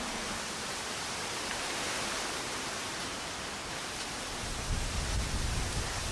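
Strong wind blowing through a leafy tree canopy: a steady rustling hiss of leaves. About four seconds in, a gust buffets the microphone with a low rumble that lasts a couple of seconds.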